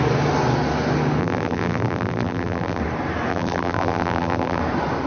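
Steady low hum of a running motor over a wide background hiss; the hum weakens about one and a half seconds in.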